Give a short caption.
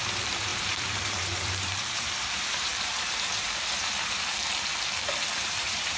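Mixed vegetables (okra, cauliflower, broccoli and onion) sizzling steadily as they fry in a pan.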